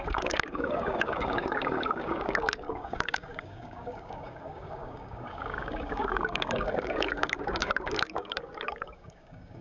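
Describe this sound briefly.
Scuba diver breathing through a regulator, heard underwater: three long gurgling rushes of exhaled bubbles, with quieter inhalations between them.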